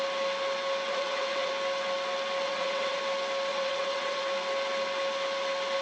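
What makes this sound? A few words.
milling machine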